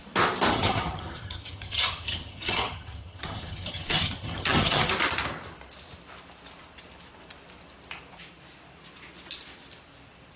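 Plastic water bottles knocked and clattering on a wooden floor. There is a sharp knock at the start and another about four seconds in, each followed by about a second of rattling clatter, then a few light taps. The sounds die down after about six seconds.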